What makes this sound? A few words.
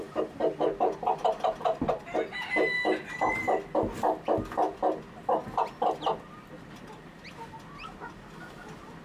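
chicken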